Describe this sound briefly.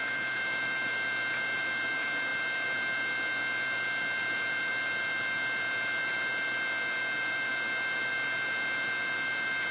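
Steady electrical hum with several high, unchanging whine tones over faint hiss. There is no rotor beat and there are no events.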